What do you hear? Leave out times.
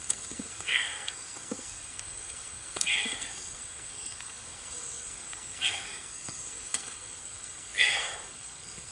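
Red fruits handled out of a wicker basket and set down on a wooden plank, giving a few light knocks.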